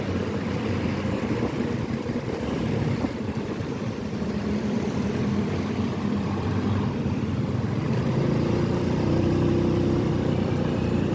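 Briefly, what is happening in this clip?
Motorcycle engine running while riding, over steady road noise; the engine note rises and falls as the speed changes.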